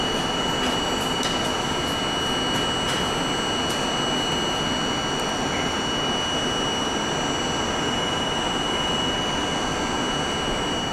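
Interior of a standing R42 subway car: a steady hum and hiss from its onboard equipment with a high, unchanging whine over it and a few light clicks.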